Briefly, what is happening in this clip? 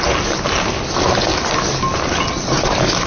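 Wooden spatula stirring fried soya chunks through a simmering chilli sauce in a nonstick kadai: a continuous wet stirring with a light sizzle and irregular scrapes and taps against the pan.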